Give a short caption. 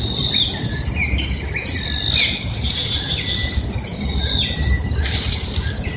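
Outdoor ambience of birds calling in quick, repeated chirps and short whistles over a steady, high insect trill, with a few brief bursts of noise.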